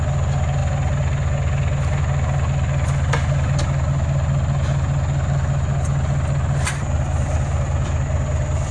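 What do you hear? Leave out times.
Truck engine idling steadily, with a few sharp knocks from the loading work on oil palm fruit bunches.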